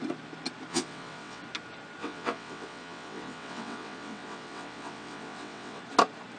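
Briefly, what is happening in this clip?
Screwdriver working the screws of a show laser's metal case.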